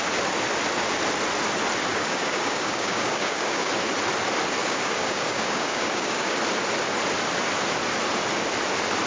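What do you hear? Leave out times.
Creek rapids rushing: a loud, steady roar of whitewater over a rocky riffle, the creek running higher than normal.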